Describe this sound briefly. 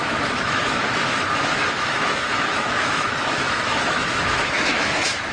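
Homemade galvalume slitting machine running on its electric motor: a steady mechanical hiss with a held mid-pitched whine while a galvalume sheet is fed through its cutting discs.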